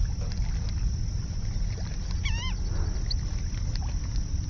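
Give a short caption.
Seabirds calling over a steady low rumble.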